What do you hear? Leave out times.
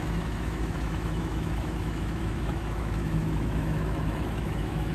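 Two robot vacuum cleaners, an iRobot Roomba and a Lubluelu, running together: a steady motor hum and whir from their fans and brushes.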